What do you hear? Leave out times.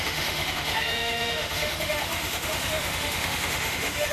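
Engine of a wooden river boat running steadily with a fast, even chugging, with voices of passengers mixed in.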